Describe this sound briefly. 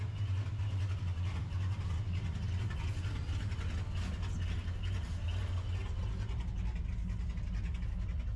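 Cammed, Procharger-supercharged 5.4 2V V8 of a 1999 Mustang GT idling steadily.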